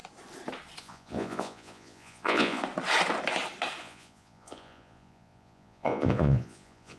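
Handling noise from a lab chemical bottle and bench items just out of view: a scraping, rustling stretch of about a second and a half a little before halfway, then a short dull thunk near the end.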